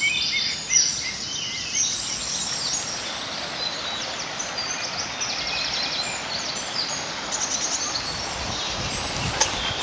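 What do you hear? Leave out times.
Wild songbirds chirping and calling in woodland over a steady background hiss, the calls thickest in the first two-thirds.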